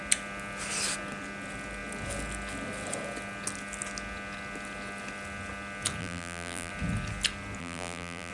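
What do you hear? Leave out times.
Close-up eating sounds from hand-eating rice with fried dishes: soft chewing and small sticky clicks of fingers in rice.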